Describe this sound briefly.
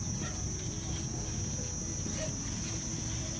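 Steady high-pitched drone of insects calling, one unbroken tone, over a low rumble.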